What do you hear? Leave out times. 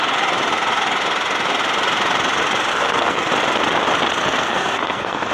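Racing go-kart engine running hard under the driver, heard from the kart with wind noise on the microphone.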